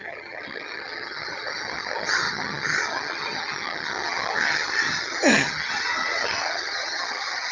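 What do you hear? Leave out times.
Busy beach ambience: background voices of people on the sand.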